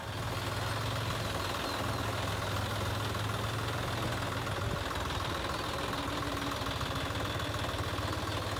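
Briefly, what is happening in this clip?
John Deere tractor's diesel engine running steadily as the tractor drives along, a low steady drone.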